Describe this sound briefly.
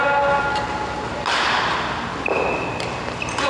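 Badminton play in a large hall: sharp racket strikes on the shuttlecock and footfalls on the court, repeated irregularly through a rally and ringing in the room, with players' voices between shots.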